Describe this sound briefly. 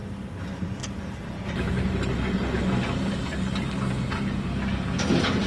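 A vehicle engine running steadily at idle.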